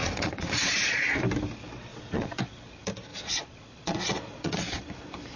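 Plastic model kit sprue trees being handled and set down: a scraping rustle about a second in, then a string of light plastic clicks and taps.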